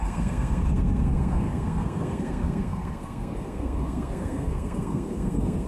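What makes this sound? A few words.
thunder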